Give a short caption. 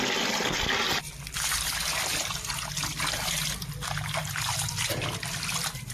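Water poured and splashing over raw chicken pieces on a stone slab as they are rinsed by hand, with wet slaps and squelches of the meat.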